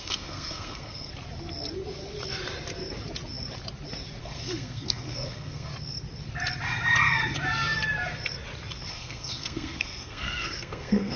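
A rooster crows once, about six and a half seconds in, a drawn-out call of nearly two seconds. Underneath, a faint high chirp pulses evenly a few times a second.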